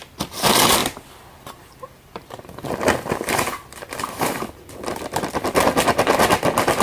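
Plastic bag of pancake mix crinkling and rustling as the dry mix is shaken out into a measuring cup. In the second half the bag gives a fast, even run of crackles.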